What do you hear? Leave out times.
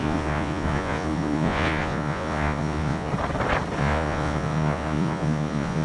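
Erickson S-64 Air-Crane heavy-lift helicopter hovering overhead with a slung load: a loud, steady rotor and turbine drone.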